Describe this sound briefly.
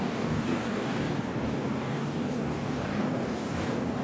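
Steady wash of sea water against a concrete seawall, with wind buffeting the microphone and a faint low hum underneath.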